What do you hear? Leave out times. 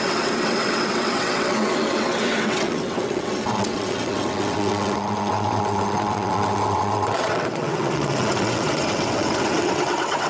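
A metal-cutting bandsaw runs through a piece of steel angle.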